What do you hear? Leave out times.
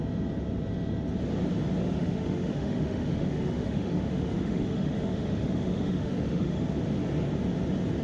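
Steady rumble of a bus's engine and tyres on the road, heard from inside the cabin.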